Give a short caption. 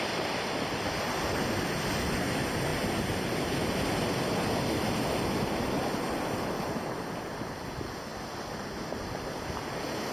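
Sea surf washing in and breaking on a stony beach, rising and falling in slow swells, with wind over the microphone.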